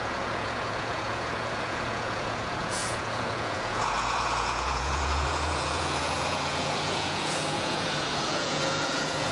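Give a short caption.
Fire engine's diesel engine running and pulling away.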